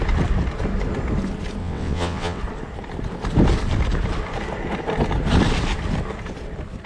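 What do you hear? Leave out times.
Mountain bike being ridden over rough ground.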